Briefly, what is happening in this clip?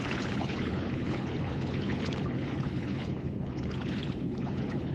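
Sea washing against a concrete breakwater in hissing surges, with wind on the microphone, over a steady low engine hum.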